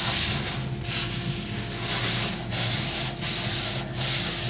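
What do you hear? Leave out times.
A paper towel wetted with WD-40 being rubbed round the freshly honed cylinder wall of a 1.2 PureTech engine block, a steady scrubbing in repeated strokes. It is wiping out the honing debris, stone grit and metal shavings, after honing.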